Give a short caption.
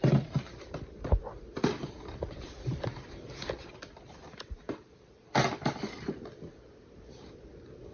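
Handling noise from a plastic DVD case held and turned over in the hand: scattered knocks, taps and rustles.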